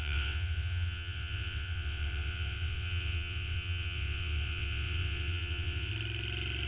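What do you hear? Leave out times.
Suzuki Intruder C800's 805 cc V-twin engine running under way, its pitch rising and falling with the throttle.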